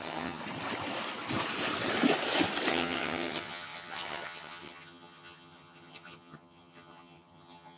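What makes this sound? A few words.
water splashing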